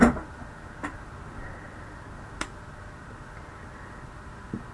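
Clicks and knocks of hard plastic stamping supplies being handled and set down on a desk. The loudest knock comes just after the start, a softer one about a second in, a sharp click about two and a half seconds in, and light taps near the end.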